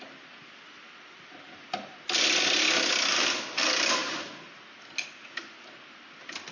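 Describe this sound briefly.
Quarter-inch cordless impact driver with a 3/4-inch socket hammering in four bursts.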